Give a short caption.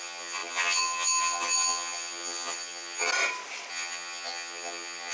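Stainless steel food bowl clinking and ringing as dachshund puppies knock against it.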